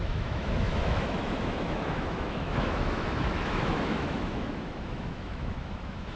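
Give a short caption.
Surf washing onto a sandy beach, swelling and easing in slow surges, with wind rumbling on the microphone.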